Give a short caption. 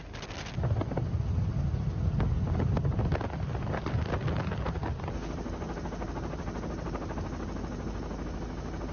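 Steady helicopter rotor and engine noise mixed with wind rushing on the microphone.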